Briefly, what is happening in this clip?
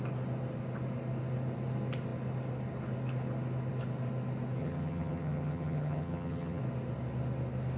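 Close-up chewing and biting of a sandwich on a soft bread roll, with small wet mouth clicks scattered throughout, over a steady low hum.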